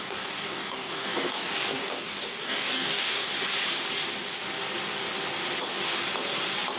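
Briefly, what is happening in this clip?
Wok cooking over a high flame: a metal ladle scraping and clacking against the wok many times over a steady sizzle of frying food, with a steady hum beneath.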